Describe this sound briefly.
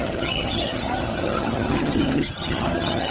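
Bird-market ambience: small caged birds chirping over background voices.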